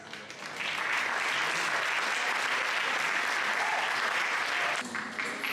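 An audience applauding, the clapping swelling about a second in and then holding steady.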